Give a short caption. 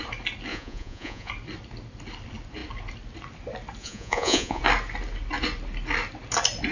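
Close-up chewing of Very Berry Cheerios in milk: quiet, steady crunching made of many small crisp clicks.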